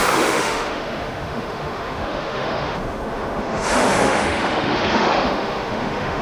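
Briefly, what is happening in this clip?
Small waves breaking and washing up a sandy beach.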